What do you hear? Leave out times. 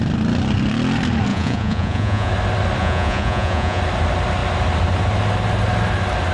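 Off-road vehicle engines running.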